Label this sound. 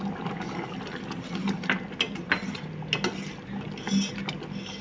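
spoon stirring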